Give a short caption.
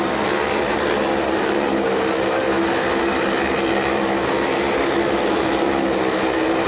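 Several motorcycle engines running loud and steady without a break, held at a constant high speed as the riders circle the vertical wooden wall of a well-of-death drum.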